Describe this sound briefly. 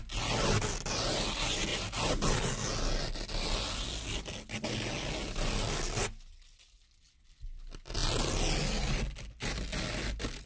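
Velcro (hook-and-loop) strips being peeled slowly apart, a crisp crackling rip.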